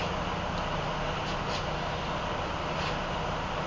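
Steady drone of an idling vehicle engine with a low hum and hiss, and a few faint clicks.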